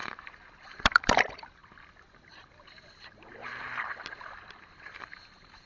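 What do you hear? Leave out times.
Seawater sloshing and gurgling around a camera held at the waterline beside a boat's hull, with sudden splashes as it dips in and out.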